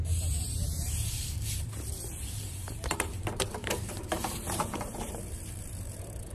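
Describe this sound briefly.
Irregular hissing and rumbling noise, typical of wind buffeting the microphone outdoors, with indistinct distant voices at times.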